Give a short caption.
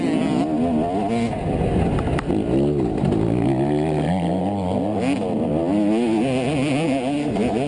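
2016 Yamaha YZ250 two-stroke motocross engine ridden hard.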